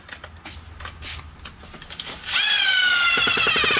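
Cordless electric screwdriver whining as it spins a screw in an RC truck's chassis, starting about two and a half seconds in, its pitch sagging slightly, with a fast run of clicks in the last second. Before it, light clicks and knocks of parts being handled.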